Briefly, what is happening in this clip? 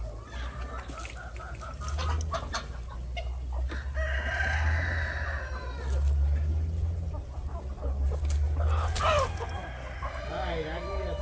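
A flock of chickens clucking and calling.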